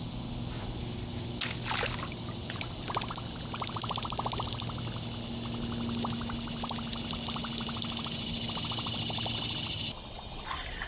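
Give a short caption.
A largemouth bass dropped back into the river hits the water with a splash.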